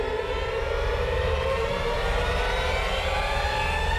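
End-card soundtrack: a steady low rumble under several tones that slowly climb in pitch through the second half, like a siren winding up.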